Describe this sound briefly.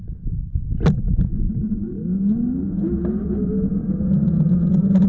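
A vehicle pulling away.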